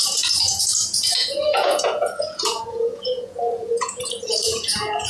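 Hot ghee crackling and sizzling around two dried red chillies in a small steel tadka pan. Near the end comes a louder burst of metal scraping and clatter as the pan, held in tongs, is set back on the gas-stove grate.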